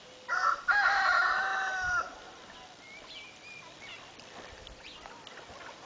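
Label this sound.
rooster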